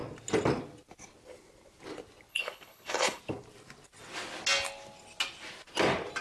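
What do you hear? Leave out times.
Irregular metal clinks and knocks of parts and hardware being hand-fitted to a motorcycle engine and frame.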